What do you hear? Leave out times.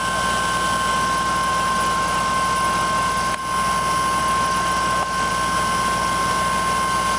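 Fire engine's engine running steadily.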